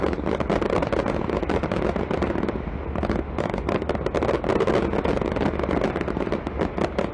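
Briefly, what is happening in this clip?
Fireworks bursting overhead in a dense, continuous run of bangs and crackles, with a steady low rumble underneath.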